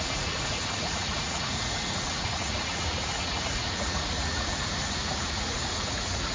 紙寮坑, 桃米里, Taiwan - Next to the river
Cicadas cry, The sound of the river, Traffic Sound
Zoom H2n MS+XY